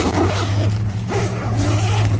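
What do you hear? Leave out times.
A nylon tent door's zipper being pulled in several short strokes.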